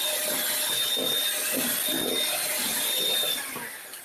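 Electric hand mixer whipping egg whites in a stainless steel bowl: a steady high motor whine that stops about three seconds in, then a single click near the end.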